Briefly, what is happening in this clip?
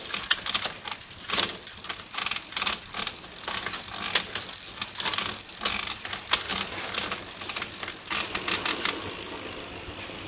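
The drivetrain of an XDS Knight 700 mountain bike, cranked by hand on a stand: the chain runs over the chainrings, cassette and rear derailleur with dense, irregular clicking and rattling, and the rear hub ticks.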